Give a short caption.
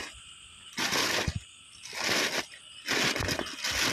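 Plastic bag rustling and crinkling in four or five bursts as it is pushed down into a woven bamboo basket.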